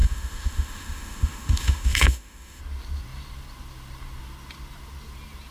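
Wind buffeting on an action camera's microphone, heard as irregular low rumbling thumps, with one sharp knock a little over one and a half seconds in. A faint steady low hum comes in about halfway through.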